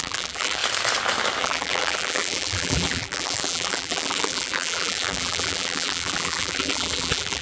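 Strip of joined plastic bags of diamond-painting drills crinkling and rustling as it is handled and flipped over, with a sharper crackle about two and a half seconds in.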